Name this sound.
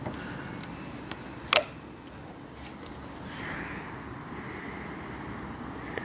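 plastic bottle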